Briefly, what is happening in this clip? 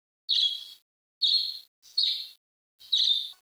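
A bird chirping.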